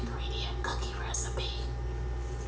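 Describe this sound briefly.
A woman whispering a voice command to an Alexa smart display, over a steady low hum.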